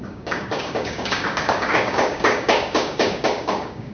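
A few people clapping, starting about half a second in and stopping just before the end.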